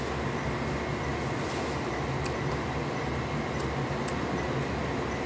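Steady low mechanical rumble and hum, with a few faint clicks on top.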